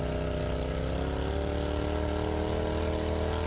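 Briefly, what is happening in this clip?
Polaris side-by-side UTV engine running under load and revving as the machine, stuck deep in a mud hole, tries to drive out.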